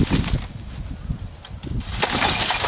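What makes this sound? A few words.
broken glass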